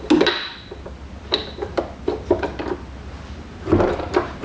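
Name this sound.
bottle jack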